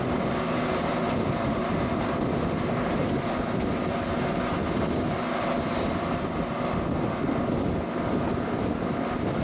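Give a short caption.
British Rail Class 55 Deltic 55022's twin Napier Deltic two-stroke diesel engines running steadily under power, heard from a coach close behind the locomotive, over the rumble and clatter of the train's wheels on the track.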